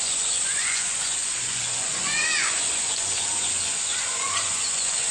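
Countryside ambience: a steady high-pitched insect buzz, with short rising-and-falling bird chirps every second or two.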